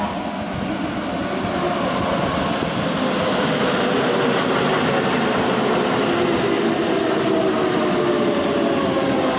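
Hokuso 9100 series electric train pulling into the station out of a tunnel, its wheels rumbling on the rails and growing louder. Several motor whine tones fall steadily in pitch as the train brakes and slows.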